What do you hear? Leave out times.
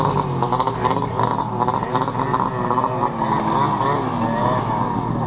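Two-stroke snowmobile engine running close by, its pitch rising and falling again and again as the throttle is blipped, over steady track and snow noise.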